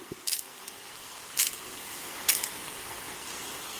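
Pump-pressure sprayer wand misting water onto a tray of succulent cuttings: a soft, steady spray hiss, with three brief sharper spurts.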